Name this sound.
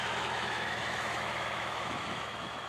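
diesel truck engine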